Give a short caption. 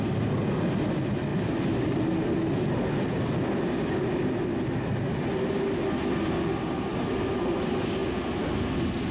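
SNCF BB 26000-series electric locomotive and its night-train coaches running along an underground station platform: a steady loud rumble and hum with wheel squeals and clicks over the rails.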